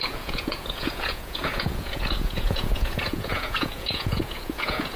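A person chewing a bite of pizza, with quiet, irregular crunches and mouth clicks from the crisp crust.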